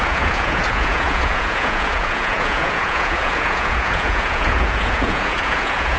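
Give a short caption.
Audience applauding steadily.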